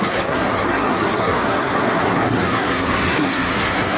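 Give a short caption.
Ethanol tank cars of a unit freight train rolling past at speed: a steady rush and rumble of steel wheels on rail, with a few sharp clacks at scattered moments.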